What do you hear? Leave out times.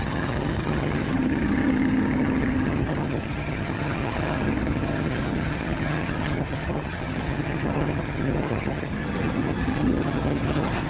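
Dirt bike engine running steadily under way, heard from the rider's own bike, with wind noise on the microphone.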